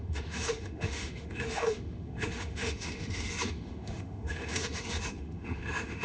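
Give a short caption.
Steel wool scrubbing back and forth along a dirty metal window track, a rapid scratchy rasping made of many short strokes.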